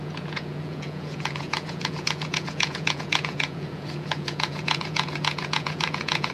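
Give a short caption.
Plastic bead roller clicking as its two halves are slid back and forth to roll a polymer clay ball into a round bead.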